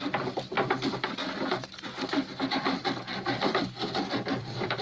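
Gillnet being hauled aboard by hand and shaken: a rapid, irregular clatter of taps, knocks and rustles as the wet mesh, its floats and float line come over the boat and fish are shaken out of the net, over a steady low hum.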